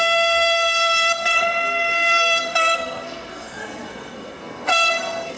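A bugle (corneta) sounding one held note at a fixed pitch, broken briefly after about a second and a half, then cut off about two and a half seconds in; after a pause the same note sounds again shortly, about four and a half seconds in, over outdoor crowd noise.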